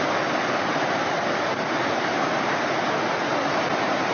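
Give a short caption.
Steady rush of a fast-flowing mountain stream.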